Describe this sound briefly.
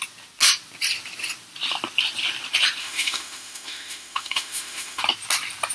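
Trading cards being handled and laid down on a cloth playmat: scattered soft clicks and rustles, with a couple of sharper card taps early on.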